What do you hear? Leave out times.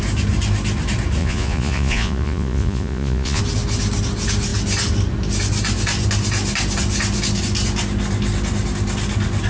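A nail file scraping over a cockatoo's toenail, faint and in stretches of repeated strokes with a few short pauses, as the overgrown nail is filed down by hand.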